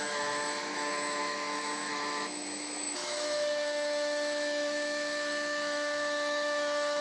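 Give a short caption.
Triton plunge router running steadily as it routs a T-track slot into a plywood sled base, with a dust extractor drawing through its hose. The whine shifts in pitch a few times.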